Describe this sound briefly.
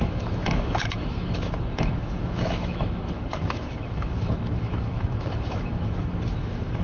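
Scattered small clicks and knocks of a fish being unhooked and handled on a plastic measuring board in a kayak, over a steady low rumble.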